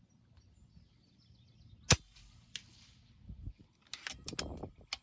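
A single shot from a suppressed FX Impact MkII PCP air rifle about two seconds in: one sharp crack with a short ringing tail, then a faint tick about half a second later. Near the end comes a quick run of metallic clicks as the side lever is cycled for the next pellet.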